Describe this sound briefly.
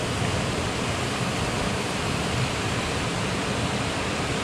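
Steady rush of a flowing river or stream, with a few light clicks of twigs being laid in a fire ring.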